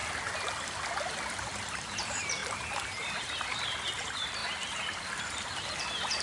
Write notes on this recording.
A sound walk from the city sounds recorded in Meersburg, the choir was recorded in the Basilik of Birnau and the nature noises were recorded in the forest around Deisendorf, Salem and Illmensee, recorded and edited By Maxime Quardon